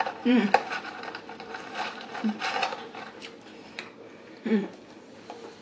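Close-up eating sounds: chewing and wet mouth noises, with crackly rustling as French fries are pulled from their paper carton. There are a couple of short murmurs, about half a second in and again near the end.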